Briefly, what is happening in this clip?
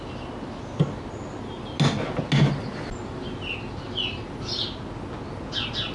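Hand tools and steel gearbox parts clicking and clinking as a tiller gearbox is reassembled.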